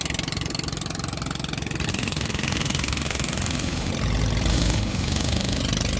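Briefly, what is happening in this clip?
A small wooden river boat's engine running steadily under way.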